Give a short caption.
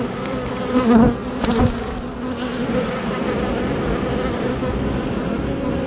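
Honeybees buzzing over an opened hive, a steady low hum of many bees at once.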